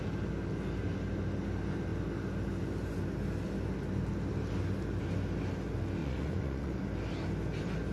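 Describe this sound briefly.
A steady low hum, like a fan or motor running.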